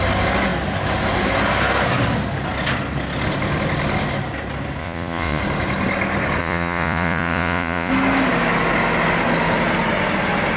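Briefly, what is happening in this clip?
Case 770 backhoe loader's diesel engine running, its speed rising and falling as the machine is worked.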